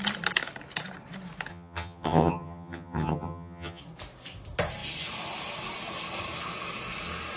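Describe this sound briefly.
Thin plastic bags and packaging crinkling and rustling as rice cakes are handled and bagged.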